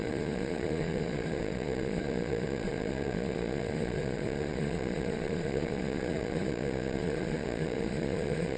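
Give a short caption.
Indoor skydiving vertical wind tunnel running steadily: a constant rush of high-speed air through the flight chamber over a steady drone.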